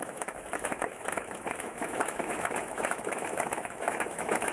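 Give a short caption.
Audience applauding: a steady, dense mass of hand clapping.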